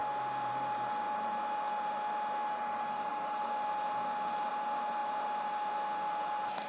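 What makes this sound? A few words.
pool pump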